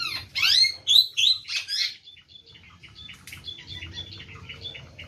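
Parakeets calling: a burst of loud, rapid, harsh chirps for about the first two seconds, then a run of quieter short chirps, about four a second.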